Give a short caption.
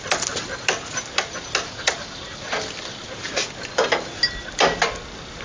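A dog panting, among scattered light clicks and knocks and footsteps on gravel.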